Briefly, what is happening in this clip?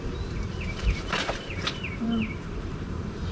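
Honeybees buzzing around an opened hive while it is handled.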